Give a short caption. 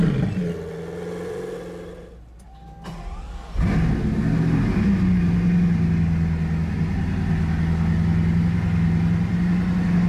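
Supercar engines.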